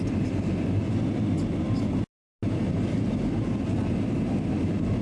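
Steady airliner cabin noise from a window seat in flight: engine and airflow rumble, low and even. The sound cuts out completely for about a third of a second a little over two seconds in.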